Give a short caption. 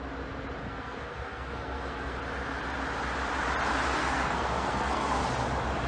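Diesel locomotives approaching on the track, led by Clinchfield Railroad units.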